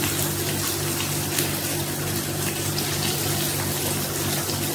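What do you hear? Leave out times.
Flour-coated chicken pieces deep-frying in hot oil in a pan, sizzling steadily, over a steady low hum.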